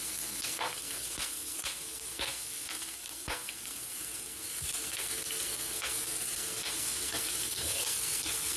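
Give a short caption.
Vegetables and tempeh sizzling as they are stir-fried in a wok: a steady frying hiss with frequent sharp clicks and scrapes of the spatula against the pan.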